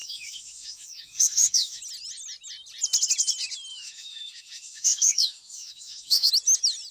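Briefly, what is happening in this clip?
Cinereous tit (gelatik batu) lure recording: dense, high-pitched chirping and chattering calls.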